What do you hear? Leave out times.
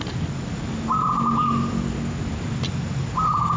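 Zebra dove calling.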